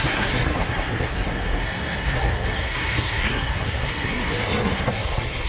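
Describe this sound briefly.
Electric go-kart motor whining at racing speed.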